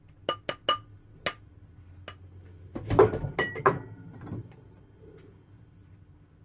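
A metal serving spoon and dishes clinking against a steel pot and crockery: a quick run of sharp, ringing clinks, then a longer clatter of dishes about three seconds in.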